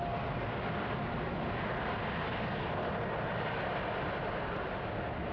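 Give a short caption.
Boeing 787-10 Dreamliner's jet engines at take-off thrust during the take-off roll.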